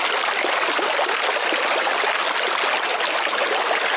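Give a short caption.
Shallow stream running and babbling over stones, a steady even rush of water.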